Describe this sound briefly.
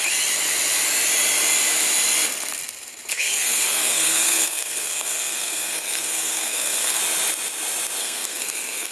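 Mini indoor RC helicopter's small electric motor and rotor whirring with a high whine, held over charcoal briquettes as a blower to fan them.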